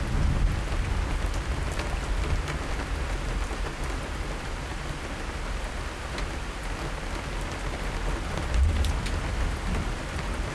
Letschin, Bahnhof, station, waiting for the train, listening to the rain
(Sony PCM D50, DPA4060)